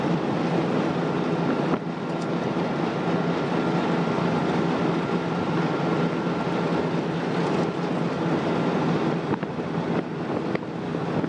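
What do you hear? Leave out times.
Vehicle driving along a dirt road, heard from inside the cab: a steady engine drone with road and tyre noise.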